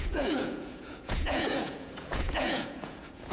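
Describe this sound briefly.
Punches and kicks landing in a fistfight.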